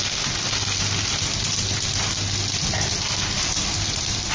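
Onion-garlic masala paste frying in oil in a kadhai: a steady sizzle with faint scattered crackles.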